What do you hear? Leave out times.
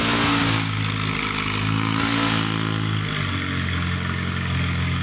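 Vehicle engine revving hard under load while climbing a slippery, muddy slope on tyres fitted with chains. Its pitch rises and falls repeatedly.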